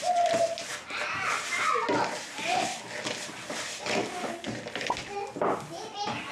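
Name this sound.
dishes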